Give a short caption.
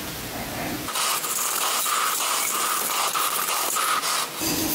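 Thin tape being peeled off the surface of an unfired clay cup: a faint, continuous scratchy rubbing made of many tiny ticks.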